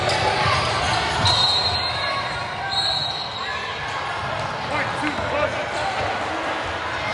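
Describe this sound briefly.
Basketball game in a large gym: a ball bouncing on the hardwood court, sneakers squeaking and players and spectators calling out.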